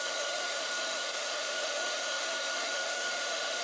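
Handheld craft embossing heat gun running steadily: an even rush of blown air with a steady motor whine, heating white embossing powder until it melts.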